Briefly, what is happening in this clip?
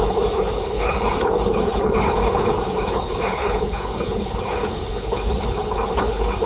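Peckett industrial steam locomotive under way, heard from close up on its coal bunker: a steady running noise of the engine and wheels on the rails.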